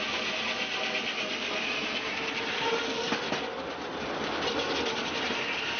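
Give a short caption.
Steam-powered sawmill at work.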